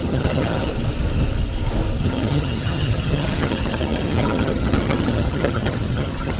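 Rough, uneven rumble of wind buffeting the camera microphone while a mountain bike is ridden along a trail.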